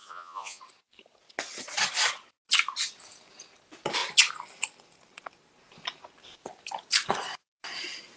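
A person chewing a mouthful of food close to the microphone: faint, irregular wet mouth sounds and small crunches in short bursts.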